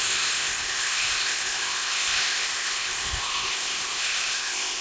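Orbital sander running steadily on automotive body work: a continuous high hiss with a whine that wavers slightly in pitch as pressure on the pad changes.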